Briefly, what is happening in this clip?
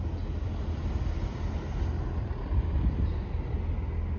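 Transport for Wales Class 158 diesel multiple unit running slowly along the platform.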